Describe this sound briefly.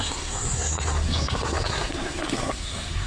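Outdoor ambience of birds chirping and calling, with several sharp knocks and clatters, some of them likely from the metal cooking pot being handled, over a low steady rumble.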